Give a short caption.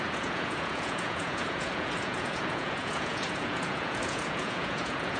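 A steady, even hiss with many faint fine ticks mixed in, unchanging throughout, like rain falling on a roof.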